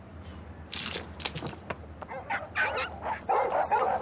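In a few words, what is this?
dog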